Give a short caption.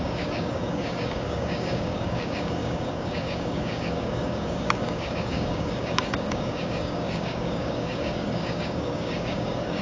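Night insects, crickets among them, chirping in a steady pulsing rhythm, with a few short faint clicks.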